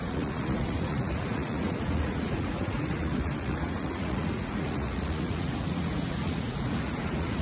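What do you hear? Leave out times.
Waterfall heard from close beside the falling water: a loud, steady rushing roar.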